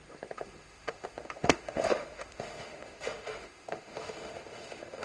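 Small cardboard blind box handled in the hands: scattered taps, scrapes and rustles of fingers on the card as it is turned over, with one sharper knock a little over a second in.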